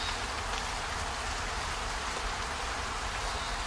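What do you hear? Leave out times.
Steady rain hiss.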